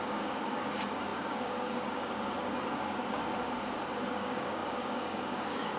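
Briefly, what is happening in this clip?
Steel blade-and-motor head of a home-built swingblade sawmill being swung by hand from horizontal to vertical: a brief high metallic squeak.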